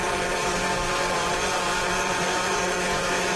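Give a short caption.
DJI Mavic quadcopter hovering close by, its four propellers making a steady whine of many tones at once. The whine swells and rises in pitch.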